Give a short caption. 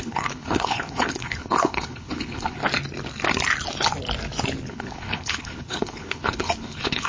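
Close-miked eating: irregular chewing, crunching and mouth sounds, with a knife and fork tapping and scraping on a wooden board.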